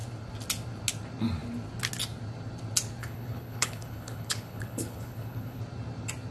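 Irregular sharp clicks and crackles, a dozen or so, from boiled shrimp being peeled by hand and eaten at the table, over a steady low hum.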